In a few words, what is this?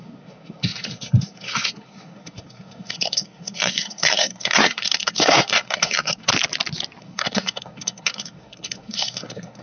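card pack wrapper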